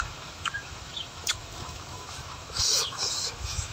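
Grilled squid being torn apart with the fingers: a few soft ticks and a short crackly rustle about three seconds in, with faint chewing underneath.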